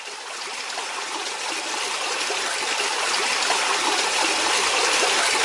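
Running water, like a stream, as a steady rushing noise that fades in and grows gradually louder.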